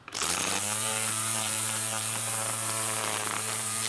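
Wild Badger 20-volt brushless cordless string trimmer spinning up about half a second in, then running at a steady speed with an even hum and whirr as its line edges grass along a concrete sidewalk.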